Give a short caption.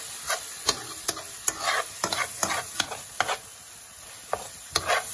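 A spoon scraping and knocking against a frying pan as vegetables and olives are stirred, with a steady frying sizzle underneath.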